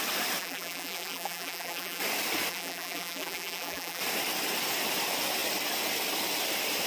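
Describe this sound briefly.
Shallow rocky stream running over boulders and stones in small cascades: a steady rush of water.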